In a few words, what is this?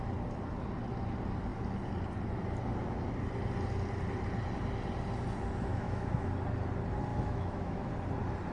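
engine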